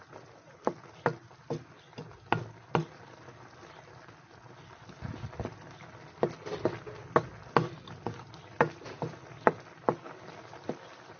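Wooden spatula stirring simmering chicken and tofu in sauce in a wok: irregular light knocks against the pan, often one or two a second, with wet stirring in between.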